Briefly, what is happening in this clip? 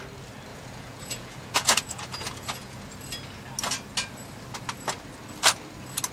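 Hand tools clinking against metal machinery: a scattering of sharp, separate clinks and knocks, the kind made while a bolt is tightened with a wrench, over a steady low hum.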